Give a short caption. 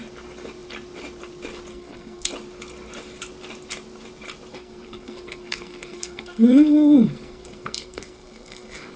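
Close-up chewing and biting of crisp breaded fried cutlet and fried chicken, with many small crunches throughout.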